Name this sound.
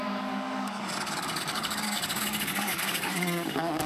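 rally car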